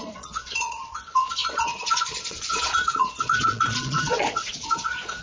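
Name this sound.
sheep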